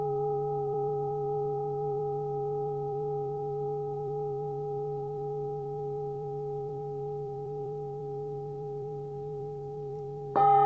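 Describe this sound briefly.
Hand-forged 23.5 cm Nepalese singing bowl with a low fundamental near 143 Hz (D), ringing and slowly fading.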